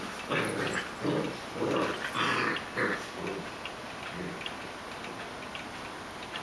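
Puppies giving short play-growls while wrestling, a quick run of about half a dozen in the first three seconds, followed by light scuffling and small clicks.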